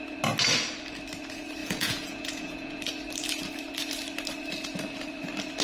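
Scattered clicks and knocks of a cardboard gift box being cut open and handled, with a louder knock about half a second in, over a steady background hum.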